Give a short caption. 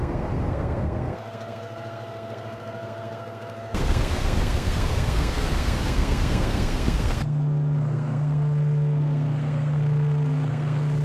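Il-114-300's twin TV7-117ST-01 turboprop engines running with a steady, low, multi-toned drone.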